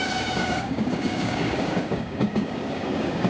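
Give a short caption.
Long freight train of container flatcars running past at speed, its wheels clattering over the rail joints.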